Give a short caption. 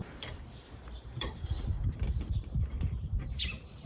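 Sharp metallic clicks and ticks from a screwdriver tightening the worm screw of a stainless steel band clamp.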